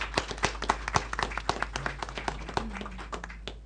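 A small group of people applauding, quick irregular hand claps that thin out and stop near the end.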